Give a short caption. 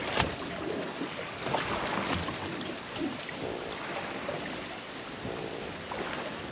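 Wind buffeting the microphone and sea noise around a small boat, with a few brief faint grunts from a freshly landed John Dory and occasional clicks and knocks of handling.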